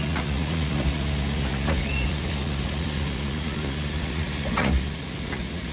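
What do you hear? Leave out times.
Daihatsu Gran Max's 1.5-litre four-cylinder engine idling steadily.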